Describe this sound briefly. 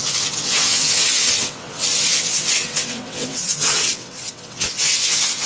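Plastic packaging bags and bubble bags crinkling and crackling as they are handled and filled.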